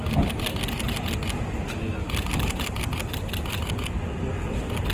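Camera shutters from several photographers clicking rapidly and irregularly, thinning out near the end, over a steady low background rumble.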